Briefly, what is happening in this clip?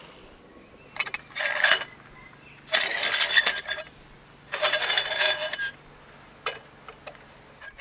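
First a swarm of honeybees buzzing.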